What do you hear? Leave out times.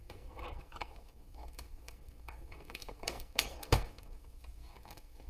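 Plastic clicks, scrapes and creaks as a metal pick pries a stuck battery out of a Gateway Solo 5300 laptop's bay. There are many small ticks.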